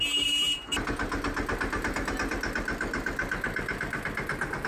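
Tractor's diesel engine idling with a steady, rapid, even beat of firing strokes. In the first second it is briefly replaced by a different, higher-pitched sound.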